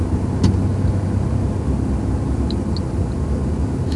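Steady low rumble of a car's cabin while it waits in traffic, engine idling and other cars passing outside. A single click sounds about half a second in, and two faint ticks come near the end.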